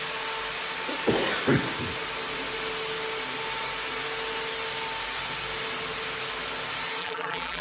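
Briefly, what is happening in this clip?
An electric motor machine running steadily with a whine.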